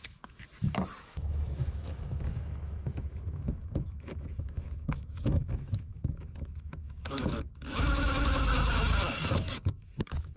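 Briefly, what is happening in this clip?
Hands and tools working on boat wiring: scattered clicks and taps of terminals and wire being handled, over a steady low rumble.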